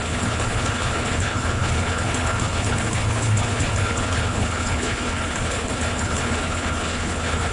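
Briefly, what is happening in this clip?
Computer mouse scroll wheel clicking in quick runs of a few ticks at a time, over a steady low electrical hum.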